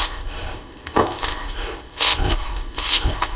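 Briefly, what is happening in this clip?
Chef's knife chopping a green chili on a cutting board.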